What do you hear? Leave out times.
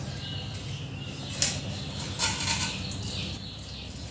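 Kittens eating and drinking from glass cups on a bare tiled floor: scattered sharp clicks and taps.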